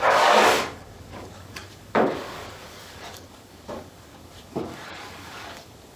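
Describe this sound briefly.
Body filler spreader scraping and smearing filler across a steel hood.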